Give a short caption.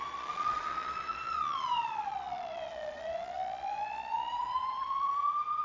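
Emergency vehicle siren wailing.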